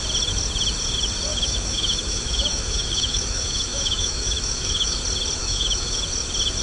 Next to the farm, Traffic sound, Insects, Binaural recordings, Sony PCM D100+ Soundman OKM II